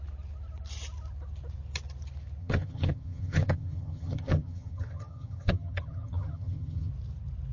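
Backyard hens clucking in their run, most clearly past the middle, with a handful of sharp knocks between about one and a half and five and a half seconds in, over a steady low hum.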